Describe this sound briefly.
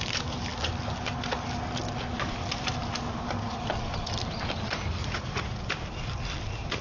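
Wash mitt scrubbing a soapy car wheel by hand: irregular sharp clicks and crackles.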